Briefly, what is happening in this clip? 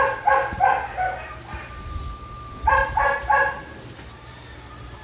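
A dog barking off in the background, faint, in short runs of quick barks.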